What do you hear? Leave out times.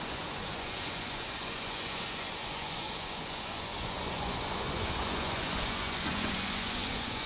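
Jet airliner engine noise mixed with wind rumbling on the microphone, first from an Airbus A330 rolling on the runway.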